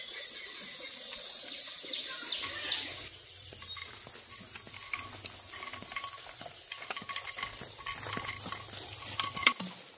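Insects chirring steadily in a high, shrill drone, with scattered light clicks and rustles. A few short falling whistles come about one and a half to two and a half seconds in, and one sharp click comes near the end.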